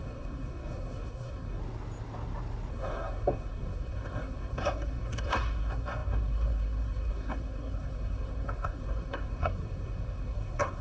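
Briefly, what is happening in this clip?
Small metal clicks and taps from a tool-sharpening jig's fence and work head as they are handled and adjusted, with three sharper clicks spread through, over a low steady hum.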